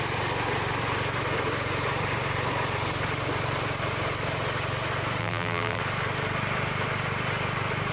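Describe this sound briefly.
A small engine running steadily at an even speed, with no change in pitch or loudness.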